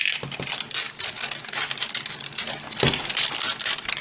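Wrapper layer being peeled off an LOL Surprise ball, with quick crinkling and crackling and a single knock about three seconds in.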